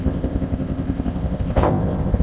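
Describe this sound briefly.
Kawasaki Ninja 400's parallel-twin engine running at low revs through a short papaya-stem exhaust, loud and steady.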